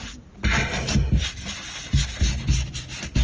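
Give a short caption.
Large makeup brush rubbing ink onto paper card in quick, irregular strokes, with a couple of brief pauses.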